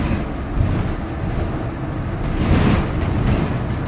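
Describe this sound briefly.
Ride noise inside a moving San Francisco Muni city bus: a steady drivetrain hum and road rumble.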